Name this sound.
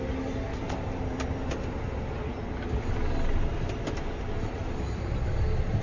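tractor engine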